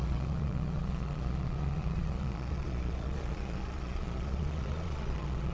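A heavy road vehicle's engine running with a steady low hum, amid city street traffic noise.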